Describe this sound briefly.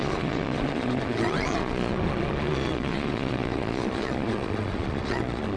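Onboard sound of a Traxxas E-Revo 2 electric RC monster truck driving over cobblestones: a steady rumble of tyres and chassis rattle.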